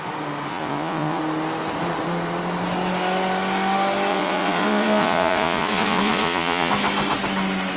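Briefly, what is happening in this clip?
A 2015 Honda City's 1.5-litre i-VTEC four-cylinder engine, converted from CVT to a five-speed manual, heard from inside the cabin working up a mountain road.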